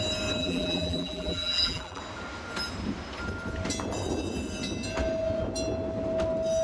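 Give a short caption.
PCC streetcar rolling slowly around a curve of track, its steel wheels squealing on the rails in long high-pitched stretches over a low rumble.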